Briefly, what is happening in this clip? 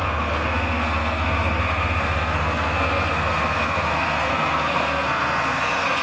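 JNR/JR DD51 diesel-hydraulic locomotive pulling a departing train, its diesel engines working under load and growing steadily louder as it approaches and passes, a steady high whine above the low engine drone.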